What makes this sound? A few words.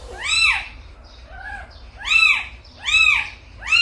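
kitten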